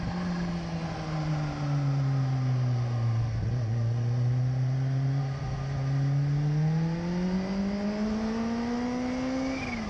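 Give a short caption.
Sport motorcycle engine under way, its pitch rising under throttle and falling back several times as the rider accelerates and eases off.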